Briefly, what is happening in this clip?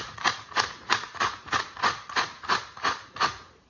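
Qiyi clock puzzle's dials being turned, the gears clicking at each hour step.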